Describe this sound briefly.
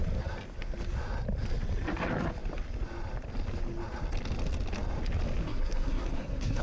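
Wind buffeting the microphone over the rumble of a Cube Stereo mountain bike riding fast down a dirt trail, its tyres on the dirt and its parts rattling over bumps.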